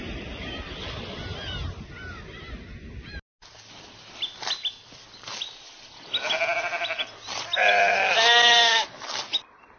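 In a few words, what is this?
sheep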